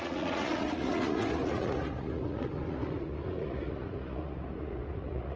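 A US Air Force Thunderbirds F-16 fighter jet passing low overhead. Its jet noise is loudest and crackling about a half to one and a half seconds in, then settles into a rumble that slowly fades as it moves away.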